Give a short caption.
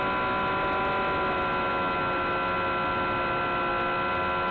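Electric motor and propeller of a Skyking 959 RC model plane, heard from a camera mounted on the plane.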